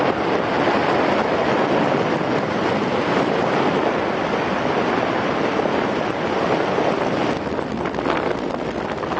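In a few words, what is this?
wind noise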